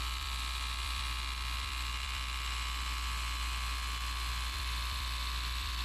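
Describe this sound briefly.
Split-Ender Pro 2 split-end trimmer's motor running with a steady high whine as it is drawn along a section of hair.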